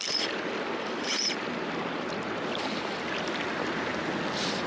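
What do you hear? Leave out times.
River water rushing steadily past, a shallow fast-flowing trout stream. A few brief sharp clicks.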